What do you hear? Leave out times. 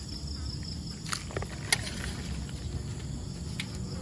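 Steady background chorus of insects over a low rumble.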